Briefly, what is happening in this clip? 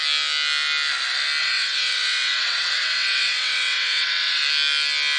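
Corded electric hair clipper buzzing steadily while cutting through long hair.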